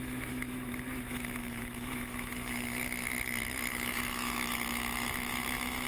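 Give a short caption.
Racing motorcycle engine held at high revs on track. Its pitch is nearly steady, climbing and easing slowly.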